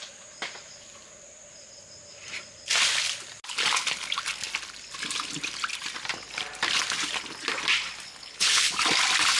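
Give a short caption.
Water splashing and sloshing.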